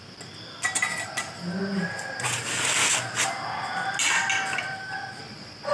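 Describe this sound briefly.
Knocks and rattles of metal welding clamps and cables and a wooden board being handled.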